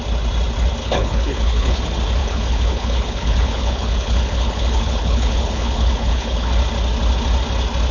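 1974 Unic 2744T tipper truck's diesel engine idling steadily, with a low, even throb.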